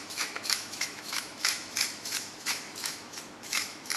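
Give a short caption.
Salt and pepper being shaken or ground over raw beef short ribs.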